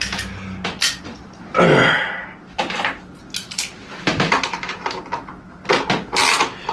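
Hand tools clicking and clinking: metal sockets handled from a socket organiser and a ratchet fitted onto a bolt, as a series of short irregular clicks. One louder, brief sound about one and a half seconds in stands out among them.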